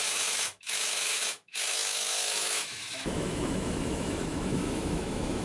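Three loud bursts of hissing, each about a second long with short breaks between them. Then a steady, lower rumbling noise takes over.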